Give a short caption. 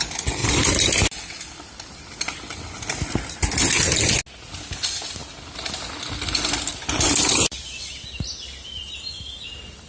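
Mountain bike tyres rolling over a dirt forest trail, a rushing sound that grows louder as each bike nears, several times over, each one cut off abruptly.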